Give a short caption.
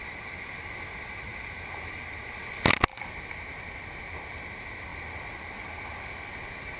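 Steady rush of water from a FlowRider-style sheet-wave machine.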